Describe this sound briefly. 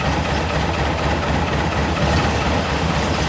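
Long boat's engine running steadily under way, a continuous low drone.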